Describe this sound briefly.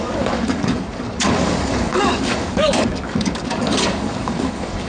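Platform tennis rally.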